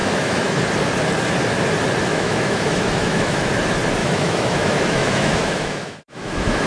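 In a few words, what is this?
rain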